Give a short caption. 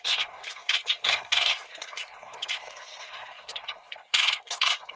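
Hand-tool work at a wall.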